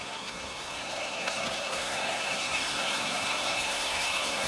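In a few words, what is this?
model boat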